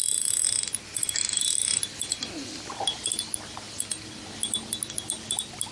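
Line hissing off a fishing reel as a cast finishes, then scattered light, high metallic ticks and clinks from the reel and tackle as the line is worked.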